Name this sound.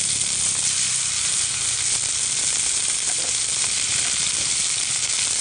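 frying food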